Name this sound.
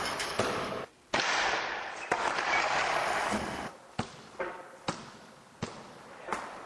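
impacts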